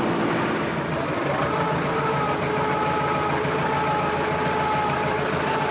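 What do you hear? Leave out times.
Tractor engine running steadily, heard from the driver's seat.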